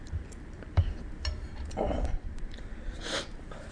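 Eating and handling sounds: small clicks of a metal spoon against a bowl and mouth sounds of chewing, then near the end a short rustle as a roll of paper towels is handled.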